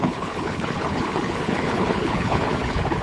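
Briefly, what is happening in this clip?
Water splashing and rushing with a low rumble as a flock of lesser flamingos runs pattering across the lake surface to take off.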